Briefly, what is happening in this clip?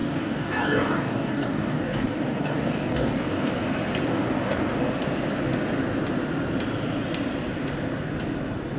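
Boeing 787-9's jet engines at taxi power: a steady, even rumble.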